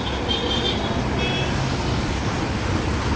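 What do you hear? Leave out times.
Roadside traffic noise: a steady low rumble of passing vehicles.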